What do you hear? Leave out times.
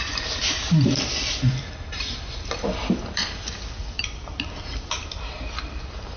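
Chopsticks clicking and tapping against porcelain rice bowls and plates at a meal.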